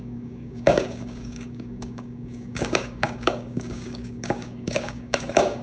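A silicone spatula scraping and knocking against a mixing bowl as thick whipped pie filling is scraped out. The result is a series of sharp taps: a strong one about half a second in, then a quick irregular run of them in the second half.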